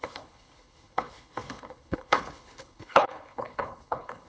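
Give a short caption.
Wooden rolling pin rolling out shortcrust pastry on a wooden pastry board: a series of irregular rubbing strokes and knocks of wood on wood.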